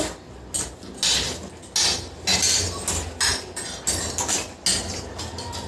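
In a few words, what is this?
cutlery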